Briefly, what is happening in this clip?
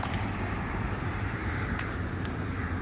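Highway traffic heard from above: cars pass one after another, each swelling and fading as it goes by, over a steady low rumble.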